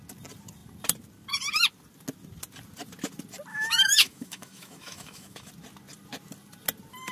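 A kitchen knife chopping raw meat on a plastic cutting board: a string of sharp, irregular knocks. An animal calls in short high cries four times over it, loudest near the start and around the middle.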